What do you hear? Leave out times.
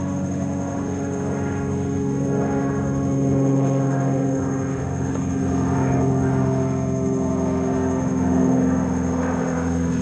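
Cirrus SR20 light single-engine propeller plane flying overhead.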